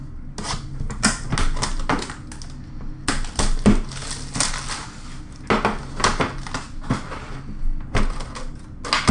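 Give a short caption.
Upper Deck hockey card tin and packs being opened by hand: a plastic tray lifted out and pack wrappers crinkled and torn, with irregular crackles and clicks.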